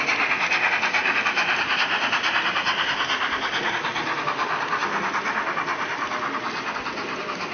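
Sound-equipped H0-scale model steam locomotive giving a rapid, even chuffing through its small loudspeaker as it runs past. The sound switches on and off abruptly, with the quieter rolling of the wagons left after it cuts off near the end.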